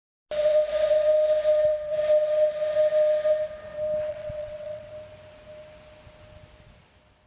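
Steam whistle blowing with a rush of steam: two long blasts on one steady note, starting about half a second in. The note then dies away over the next few seconds.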